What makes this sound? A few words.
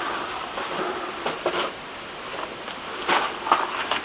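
footsteps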